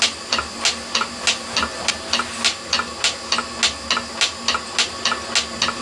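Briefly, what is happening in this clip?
Self-starting Ringbom-type low temperature difference Stirling engine running.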